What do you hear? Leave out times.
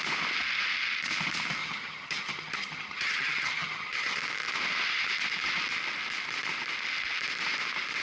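Fireworks display: aerial shells bursting with sharp bangs over dense, continuous crackling.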